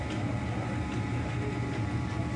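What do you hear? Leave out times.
Antique machine-shop machinery running: a steady low hum with a thin whine and light repeated clicks.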